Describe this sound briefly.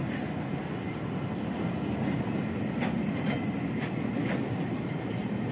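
A Class 67 diesel locomotive passing slowly with a train of Pullman coaches.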